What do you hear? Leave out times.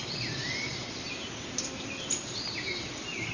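Small birds chirping over and over, short quick calls one after another against a faint outdoor hiss.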